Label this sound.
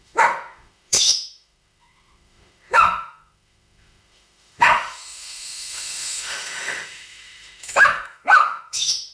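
dog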